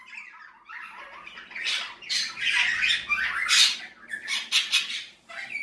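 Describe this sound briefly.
Pet budgerigars and a canary chattering and squawking in repeated short bursts, with brief pauses between them.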